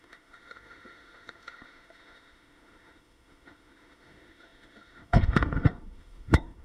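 Fishing reel being cranked in, a faint steady whine. About four and a half seconds in there is a loud clatter of knocks lasting about half a second, and a single sharp knock a second later.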